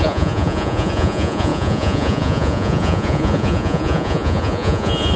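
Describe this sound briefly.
Hindustan sugarcane juice crushing machine running steadily as cane is fed through its geared rollers. It makes a continuous low mechanical drone.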